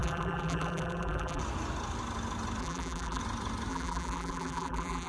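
Massey Ferguson tractor's diesel engine idling steadily, its low note shifting about one and a half seconds in.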